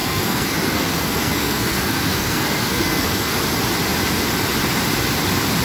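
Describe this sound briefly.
Turbulent mountain river rushing over boulders and down small cascades of white water, a steady, unbroken rush of water.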